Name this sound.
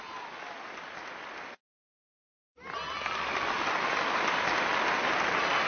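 crowd applause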